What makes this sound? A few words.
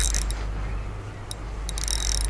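shorebird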